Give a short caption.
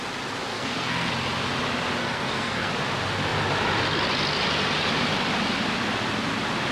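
Street traffic.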